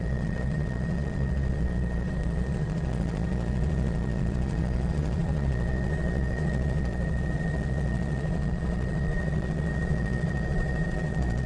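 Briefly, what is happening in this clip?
Helicopter in steady flight, heard from inside the cabin: a loud, even drone with a fast rotor pulse underneath and a steady high whine above it.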